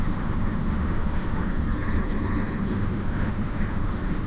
Fen Lane, Eye, Suffolk, UK - the caged and the free
Fen Lane is a narrow corridor offered to wildlife running tight between the sterile silence of regimented, commercial orchards, and the putrid smell of an industrial poultry unit. Poultry can be heard incessantly over their heated, ventilated housing. In stark contrast, wild birds sing freely among the abandoned hazel coppice and large ivy-clad willow and oaks of the lane.
East of England, England, United Kingdom, 29 April